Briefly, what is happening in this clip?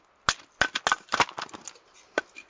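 Batoning firewood.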